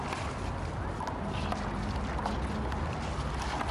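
A rubber handball slapped by hand and rebounding off a concrete wall and court during a rally: a few sharp, irregularly spaced smacks over steady outdoor background noise.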